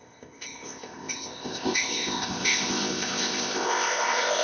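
A train locomotive passing close by at speed, its rumble growing steadily louder, while a crossing bell dings about every two-thirds of a second. About four seconds in, the locomotive's horn starts blowing a steady chord of several notes and holds it.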